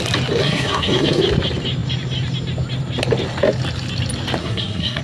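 Chorus of frogs calling: a constant low drone of many voices, with a rapid pulsing call repeating about four to five times a second and scattered single lower calls. A couple of sharp clicks, the loudest about one and a half seconds in.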